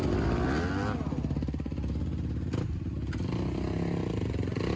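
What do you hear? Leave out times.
Motocross bike engines revving up and down, the pitch rising and falling several times.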